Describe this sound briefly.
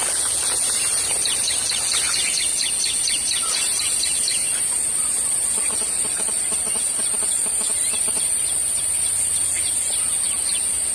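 Open-air bird calls over a steady high-pitched hum.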